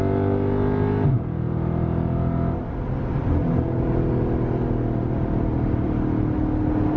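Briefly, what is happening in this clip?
Dodge Charger Scat Pack's 392 (6.4-litre) HEMI V8 heard from inside the cabin. It cruises steadily.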